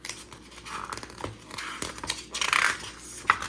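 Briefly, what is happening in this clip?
Hands handling the paper pages of a hardback picture book: soft rustling and scraping of paper, with a few faint light clicks.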